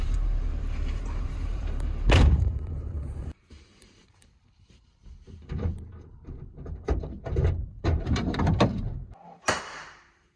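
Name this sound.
car door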